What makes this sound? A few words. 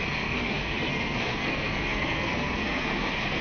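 freight train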